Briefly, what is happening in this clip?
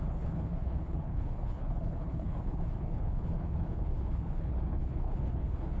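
Bus on the move: a steady low engine rumble with road noise.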